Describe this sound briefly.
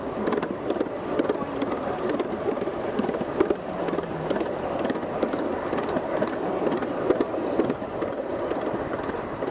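Ride-on miniature railway train rolling along its track, a dense, continuous clatter and rattle of wheels on small-gauge rails, heard from aboard.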